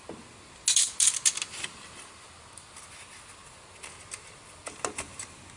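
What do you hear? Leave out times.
Small metal drum brake parts being handled, clicking and clinking.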